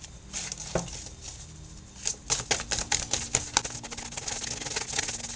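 Oracle cards being shuffled by hand: a rapid, uneven flurry of papery card clicks and slaps. It is sparse at first and thickens from about two seconds in.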